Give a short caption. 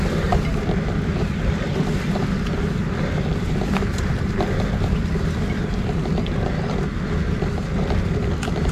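Wind buffeting a GoPro Hero8's microphone while a gravel bike rides along, mixed with the rolling noise of its tyres on gravel and scattered small clicks and rattles.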